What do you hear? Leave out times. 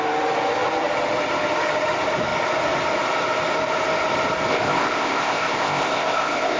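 SAFO DZTA 63 double-disc sander starting up.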